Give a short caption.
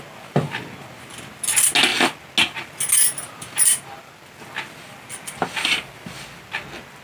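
Saree cloth rustling, with small clicks and jingles, as a fall is hand-hemmed with needle and thread.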